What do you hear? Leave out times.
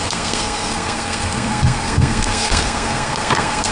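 Origami paper being folded and creased by hand: faint, scattered crinkles and ticks over a steady faint hum.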